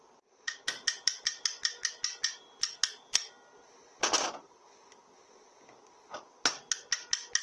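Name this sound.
screwdriver tapping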